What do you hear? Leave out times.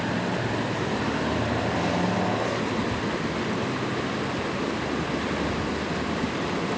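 Fast-flowing water rushing past rocks and bridge piers, a steady, even rush.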